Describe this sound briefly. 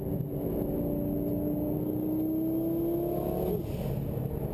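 Twin-turbo Lamborghini Gallardo V10 heard from inside the cabin as the car is driven.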